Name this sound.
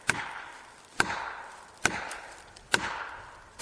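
axe on wedge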